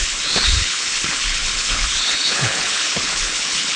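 Steady rush of a creek and small waterfall, with a bird giving two short chirps, one about half a second in and one past the halfway point, and soft footfalls on a dirt trail.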